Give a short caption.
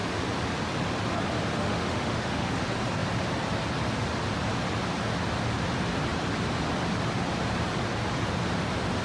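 Steady, even rumble and hiss of an MTR M-train pulling slowly into an underground platform behind platform screen doors. The train is held to about 22 km/h or less by a speed restriction over a cracked rail.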